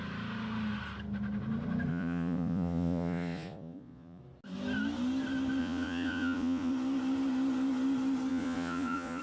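Car engine held at high revs during a burnout, with tyres squealing on the pavement. The sound drops away briefly about three and a half seconds in, comes back abruptly at a steady high pitch, and near the end the revs fall and climb again.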